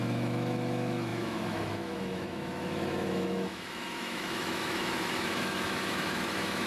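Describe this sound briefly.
Lamborghini Gallardo V10 engine running with the engine lid raised.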